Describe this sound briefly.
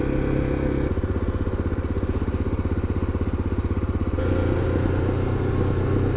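BMW F700GS parallel-twin motorcycle engine running steadily under way.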